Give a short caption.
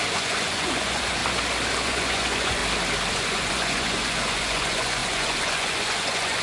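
Small waterfall spilling down stacked stone ledges into a pond: a steady rush and splash of falling water.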